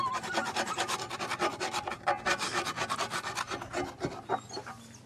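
A plastic spoon scraping around a cast-iron skillet as it stirs a wet mixture, in quick rasping strokes that fade out about three and a half seconds in.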